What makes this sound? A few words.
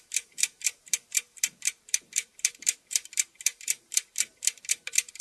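ticking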